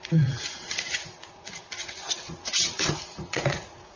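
A small paperboard cosmetics box being pulled open and handled, with rustling and crinkling of the card and a sharp crack about three seconds in. A brief hum of a voice comes just after the start.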